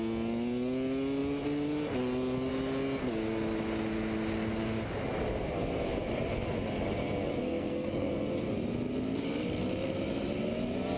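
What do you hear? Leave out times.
Husqvarna WR300 two-stroke dirt bike engine at full race pace, recorded onboard. It revs up through the gears with sharp drops in pitch at each upshift, and falls away several times as the rider rolls off for corners before climbing again.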